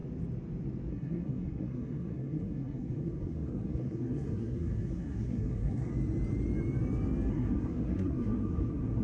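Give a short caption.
Airbus A320 twin turbofan engines heard from the cabin: a steady taxi rumble.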